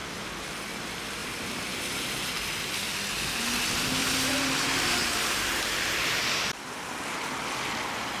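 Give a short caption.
Alexander Dennis Enviro400 MMC double-decker bus running as it pulls in to a stop on a wet road, its engine and tyre hiss mixed with street traffic and heavy wind noise on the microphone.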